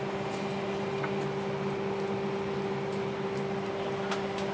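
A steady machine hum with two constant low tones over an even noise, and a few faint ticks near the end.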